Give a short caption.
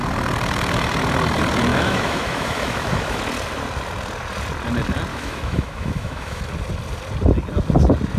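Light propeller airplane's piston engine running steadily as it flies past low over the runway.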